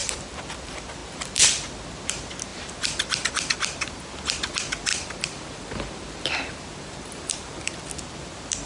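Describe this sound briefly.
Pair of scissors snipping, a series of sharp metal clicks.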